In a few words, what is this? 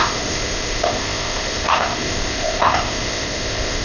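computer mouse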